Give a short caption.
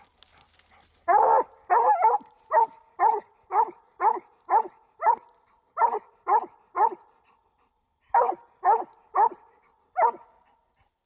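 Coonhound barking treed at a raccoon.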